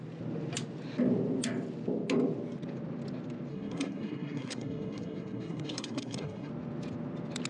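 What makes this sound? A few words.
wire handling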